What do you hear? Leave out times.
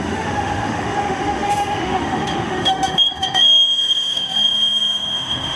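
Metropolitano de Granada tram, a CAF Urbos 3, passing close by on street track: rolling noise builds as it approaches with a steady whine.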